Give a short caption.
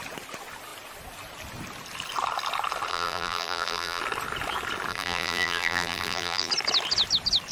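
Water flowing steadily along a narrow concrete irrigation canal.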